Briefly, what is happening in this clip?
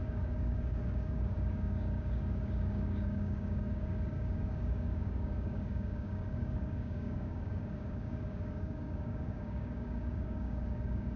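Ferry's engines running steadily while the vessel is underway.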